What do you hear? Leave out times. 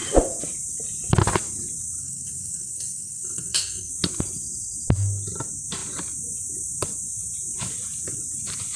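Steady high-pitched buzzing of insects.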